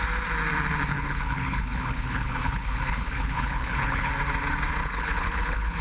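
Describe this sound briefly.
Racing kart engine at speed, heard on board, its pitch rising and falling repeatedly as it accelerates and slows through the corners.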